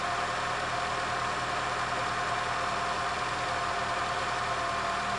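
Peugeot 106's petrol four-cylinder engine idling steadily.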